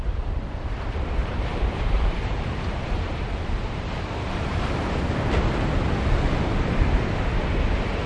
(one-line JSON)
{"title": "Silver Strand Coronado, CA, USA - Glassy Winter Surf, Silver Strand", "date": "2012-11-30 12:30:00", "description": "Chest high surf, no wind.", "latitude": "32.63", "longitude": "-117.14", "altitude": "2", "timezone": "America/Los_Angeles"}